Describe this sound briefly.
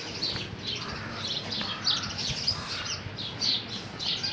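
Small birds chirping.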